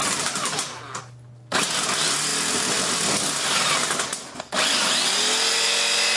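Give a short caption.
Corded Skil jigsaw cutting sheet steel along a traced line.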